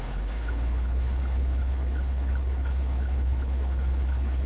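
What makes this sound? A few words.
machine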